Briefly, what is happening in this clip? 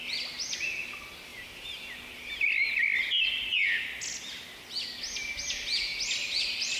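High-pitched chirping calls of small animals coming in bursts of quick repeated notes, several times over, with a faint steady low hum underneath.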